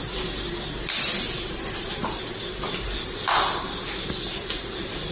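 Insects chirring steadily at a high pitch, with two sharp knocks, about a second in and again about three and a half seconds in.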